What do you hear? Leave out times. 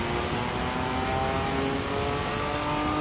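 BMW M3 CS's twin-turbo inline-six through a de-catted Armytrix valved exhaust, climbing steadily in pitch through a long full-throttle dyno pull.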